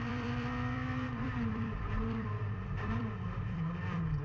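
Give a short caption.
Renault Clio RS Proto race car's four-cylinder engine, heard from inside the cockpit. It revs up and drops back again and again as the car accelerates, shifts and brakes.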